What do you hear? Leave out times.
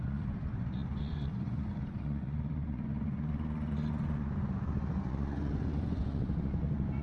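Heavy road traffic of cars, motorcycles and trucks passing: a steady, loud rumble of engines and tyres.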